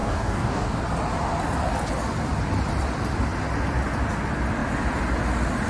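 Steady low rumble and hiss of background noise, with no distinct event.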